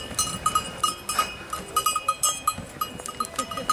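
Bells on a reindeer's harness jingling in an uneven patter, about three or four strikes a second, as the reindeer walks pulling a sleigh.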